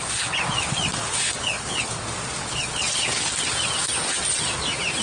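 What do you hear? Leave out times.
Baby chicks peeping in their brooder: a scattered string of short, high chirps, each falling in pitch, with a plastic tarp rustling and a few knocks as it is handled.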